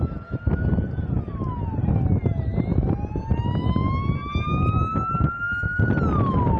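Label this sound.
siren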